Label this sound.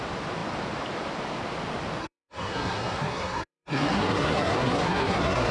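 stream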